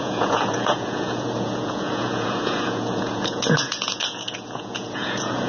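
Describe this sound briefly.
King crab leg shells being cracked and pulled apart by hand: a few sharp cracks and snaps.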